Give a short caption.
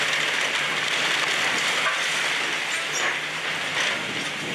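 Demolition excavators working grapple attachments against a brick building, their diesel engines running under a continual clatter and rattle of bricks, wood and debris being pulled down and dropping, with scattered knocks and crunches.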